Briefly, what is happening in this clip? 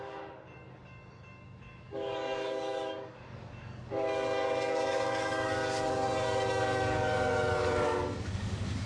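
A railroad crossing bell rings steadily while a diesel freight train's multi-tone air horn sounds the grade-crossing signal: two long blasts, a short one, and a final long, loudest one. The horn gives way to the rumble and clatter of the freight cars rolling over the crossing.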